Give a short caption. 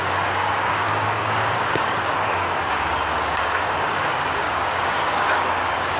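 Steady outdoor background noise.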